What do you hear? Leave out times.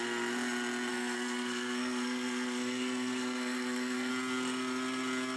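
Small R/C model airplane engine running at high, steady speed.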